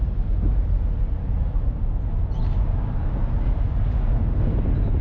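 Steady low rumble of a passenger ferry under way, its engines and hull noise carrying without a break.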